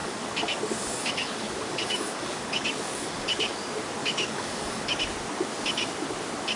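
A bird chirping over and over, a short doubled chirp about every three-quarters of a second, over a faint steady hiss with soft high puffs of noise now and then.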